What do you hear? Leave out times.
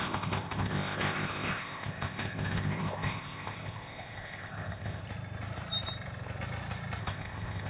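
Classic trial motorcycle engines blipping the throttle, the pitch jumping up and falling back in short revs as riders work over the rocks and slopes of a trial section, running lower and steadier between the revs.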